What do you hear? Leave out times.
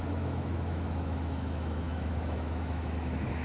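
Diesel engine of an eight-wheel tipper truck running steadily while its hydraulic ram raises the tipper body.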